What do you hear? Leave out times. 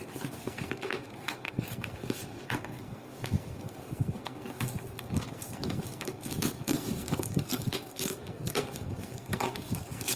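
A taped cardboard shipping box being opened by hand: tape being peeled and torn, and cardboard scraping, in irregular bursts.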